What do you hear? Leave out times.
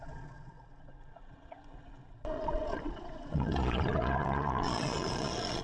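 Scuba diver breathing underwater through an Atomic regulator.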